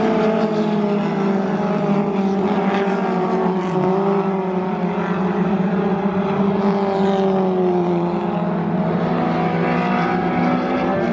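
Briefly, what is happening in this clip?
A field of dirt-track thunder-class Mustang stock cars racing, several engines running hard at once, their pitch rising and falling as the cars work through the turns and pass.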